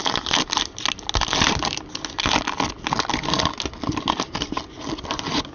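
A 2021-22 Donruss basketball foil card pack being torn open, its wrapper crinkling and crackling as the cards are pulled out. It is loudest about one and a half seconds in and stops about five and a half seconds in.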